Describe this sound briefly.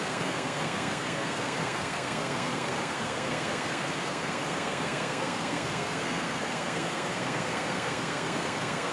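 Steady, even rushing noise of flowing water.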